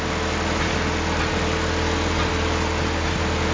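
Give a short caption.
Miller Big 40 welder-generator's Continental gasoline engine idling steadily.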